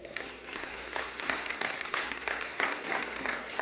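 Church congregation applauding: many hands clapping in a dense, steady stream.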